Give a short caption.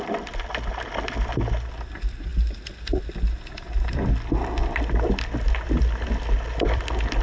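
Underwater sound recorded by a camera in its housing during a freedive along a reef.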